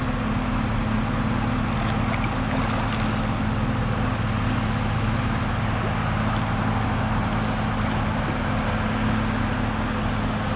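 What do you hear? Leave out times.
Shallow stream water rushing steadily over a gravel bed, with a low steady hum underneath.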